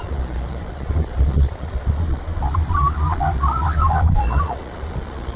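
Australian magpie warbling: a brief phrase at the start, then a longer run of warbled notes from about two and a half to four seconds in, over a low uneven rumble.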